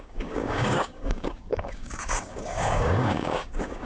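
Close-up chewing of a mouthful of powdery freezer frost (soft ice): crisp crunching in two bouts, one in the first second and a longer one from about two seconds in, with softer chewing between.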